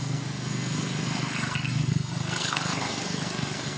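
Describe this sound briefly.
Macaques swimming in a pond, water splashing and sloshing with several brief splashes, over a steady low motor-like drone.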